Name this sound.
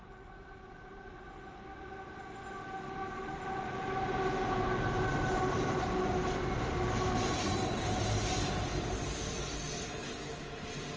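freight train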